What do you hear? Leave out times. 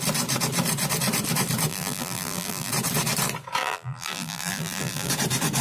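Sandpaper (100 grit) rubbed by hand over the metal spade terminals of a 12 V 7 Ah sealed lead-acid battery, in long strokes broken by short pauses. This roughens the terminals so that solder will take.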